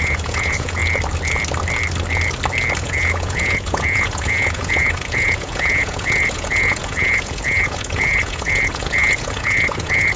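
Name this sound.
mole cricket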